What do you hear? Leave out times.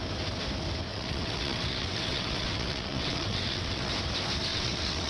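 Motorcycle riding at a steady cruising speed: the engine running underneath a loud, constant rush of wind over the microphone.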